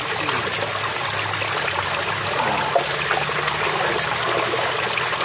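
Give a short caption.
A stream flowing and trickling steadily.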